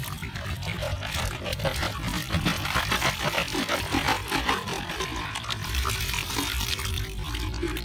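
Water splashing and pouring as a plastic bottle is shaken, emptied and dipped in a shallow pool, a dense crackling splash that dies away just before the end.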